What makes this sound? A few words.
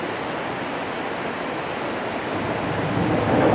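rushing water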